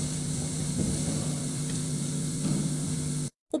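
Steady low hum of a large meeting hall's room tone during a standing silence, with a few faint rustles. It cuts off abruptly near the end, and a man's voice begins.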